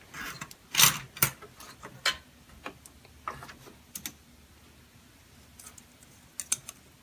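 Scattered light clicks and taps of desktop DDR3 RAM sticks being unlatched, pulled from the motherboard's memory slots and handled, the loudest about a second in.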